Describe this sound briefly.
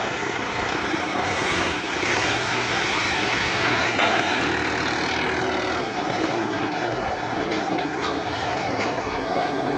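Diesel tractor engine running steadily under load while hauling a loaded trailer through water and mud.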